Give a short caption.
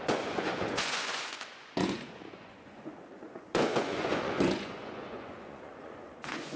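Dominator DB5801 Extreme Caution, a 63-shot 500-gram consumer firework cake, firing.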